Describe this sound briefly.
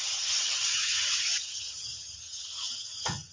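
Thick first-press coconut milk being poured into a wok of garlic and onion sautéing in hot oil.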